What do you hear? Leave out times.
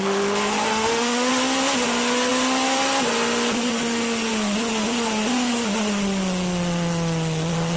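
Onboard sound of the Toyota TS 040 Hybrid LMP1 prototype's 3.7-litre V8 at speed, heard from inside the car over steady wind and road hiss.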